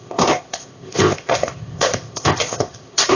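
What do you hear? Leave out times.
Plastic paste jars and their screw-on lids clacking and knocking as they are handled and set into a plastic caddy: a quick, irregular series of short knocks and clicks.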